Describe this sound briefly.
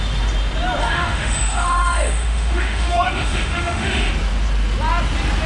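A man preaching in a loud, shouted voice, over a steady low rumble of traffic and street noise.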